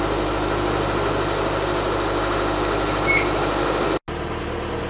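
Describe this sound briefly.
Narrowboat's diesel engine running steadily with an even hum.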